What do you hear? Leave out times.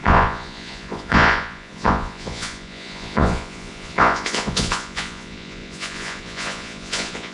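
Sharp knocks and clunks of a pie plate against a stone countertop while sticky pastry is pressed into it by hand.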